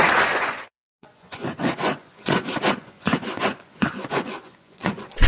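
Kitchen knife slicing red onion on a wooden cutting board: a run of short, soft cutting taps and scrapes, about eight or nine strokes, starting about one and a half seconds in. A hissing noise fades out during the first second.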